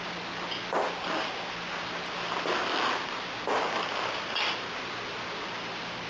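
Four short, sharp knocks or clicks, the first about half a second in and the last about four and a half seconds in, over steady room hiss and a faint low hum.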